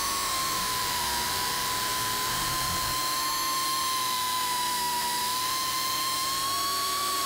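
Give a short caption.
Geprc CineLog35 FPV quadcopter's brushless motors and ducted propellers whining steadily in flight, picked up close by the naked GoPro on its frame, over a loud constant rushing hiss. The whine's pitch wavers slightly up and down with the throttle.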